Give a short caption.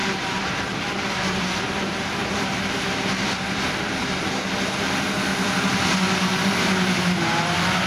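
A John Deere 7750 self-propelled forage harvester chopping grass, with a John Deere 6140 tractor and silage trailer running alongside. Their big diesel engines and the harvester's machinery make a steady drone with a held hum, growing louder as the machines come closer.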